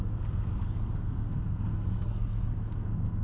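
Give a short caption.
Porsche 718 Boxster S's turbocharged 2.5-litre flat-four running as the car drives.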